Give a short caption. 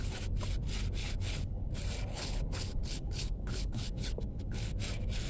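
Hands rubbing and scrubbing a wet rubber drain valve plug from a twin-tub washing machine in quick, repeated strokes, with a couple of short pauses.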